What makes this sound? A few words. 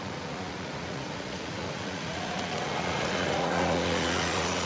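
vehicle engine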